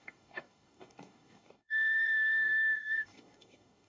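A single steady, high-pitched whistle held at one pitch for about a second and a half, starting about two seconds in. Faint scattered clicks come before it.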